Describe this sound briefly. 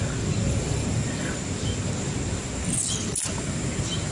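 Outdoor background noise.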